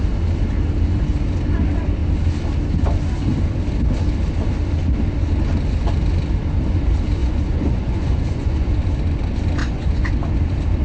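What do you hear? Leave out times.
A ferry's engines running steadily, heard from on board as a deep, even drone with a steady hum above it.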